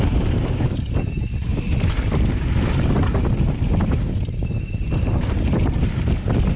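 Wind buffeting the microphone as a Santa Cruz Nomad mountain bike runs fast down a dirt trail, with tyre noise and frequent knocks and rattles from the bike over the bumps.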